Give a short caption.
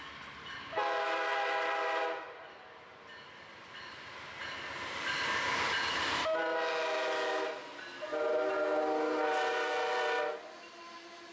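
Amtrak passenger train's air horn sounding a sequence of chime blasts as the train approaches.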